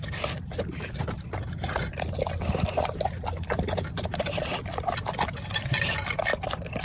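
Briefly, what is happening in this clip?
A Bullmastiff eating dehydrated meat treats off a plate.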